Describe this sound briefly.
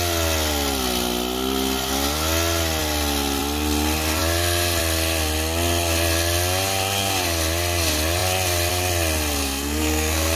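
Stihl chainsaw ripping lengthwise along a log.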